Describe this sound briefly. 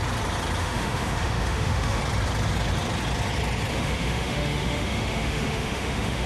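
Car ferry's engines running steadily during the crossing, a constant low drone with a wash of mechanical noise over it.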